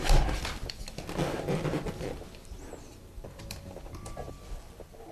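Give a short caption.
Cardboard graphics-card retail box being handled and turned over by hand.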